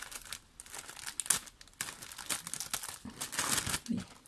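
Thin clear plastic bag crinkling and rustling in irregular crackles as hands work a small squishy pendant out of it.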